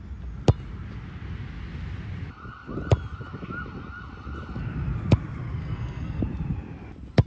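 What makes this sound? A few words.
soccer ball kick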